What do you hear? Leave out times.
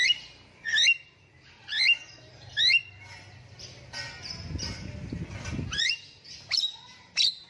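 A caged Javan myna (jalak kebo) calling without pause in a long string of short, sharp notes.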